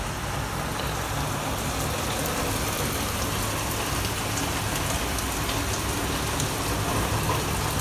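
Heavy rain mixed with hail: a steady hiss of rain, with scattered small ticks of hailstones striking.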